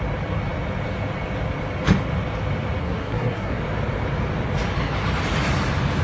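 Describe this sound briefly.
Steady low rumble and hum at a gas pump.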